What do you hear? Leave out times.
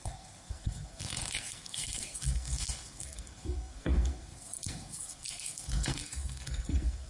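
Crumbled dry soap pieces in starch powder crunching and crackling as hands squeeze and rub them.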